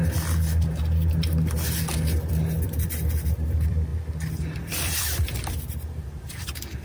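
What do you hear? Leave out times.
Grosgrain ribbon and a plastic ruler being handled on a cutting mat: rustling and scraping of the ribbon, with scattered sharp clicks and taps.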